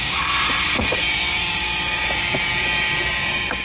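Skateboard wheels rolling over asphalt with a steady whir. A couple of light knocks about a second in, then the sharp pop of the tail striking the ground near the end as the skater pops a trick.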